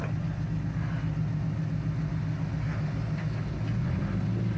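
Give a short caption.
Off-road vehicle engine running steadily at a loud, low note.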